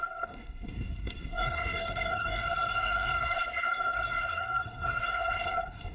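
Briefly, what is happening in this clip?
Wet mountain-bike disc brakes squealing under braking.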